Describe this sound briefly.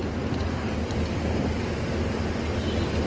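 Truck engine droning steadily under road and wind noise, heard from inside the cab while driving on the highway.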